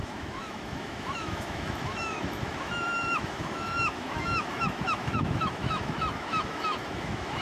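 A gull calling: a few short calls, then two longer drawn-out calls about three and four seconds in, then a fast run of short yelping calls, about five a second, that trails off near the end. A low wind rumble on the microphone runs underneath.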